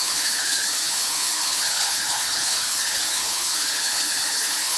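FPV drone's brushless motors and propellers whining at high pitch, the pitch wavering up and down as the throttle changes.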